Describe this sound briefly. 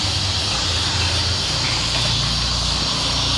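Steady high chirring of crickets and other insects, with a few faint crunches and clicks from a dog eating dry kibble off a concrete floor.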